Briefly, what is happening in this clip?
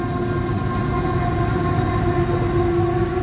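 Diesel-hauled freight train passing close by: the locomotive's engine and the wagons rolling on the rails, with several steady tones over the rumble, growing gradually louder.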